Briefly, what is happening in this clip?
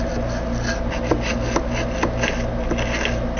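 Toothbrush scrubbing a circuit board with isopropyl alcohol: quick, irregular bristle scratching, over a steady low hum.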